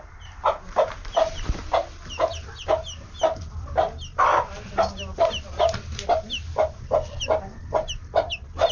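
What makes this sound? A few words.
chicken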